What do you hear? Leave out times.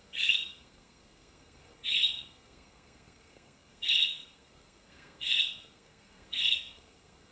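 Yellow-crested white cockatoo calling.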